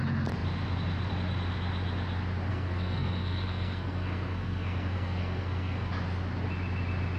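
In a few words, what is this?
truck engine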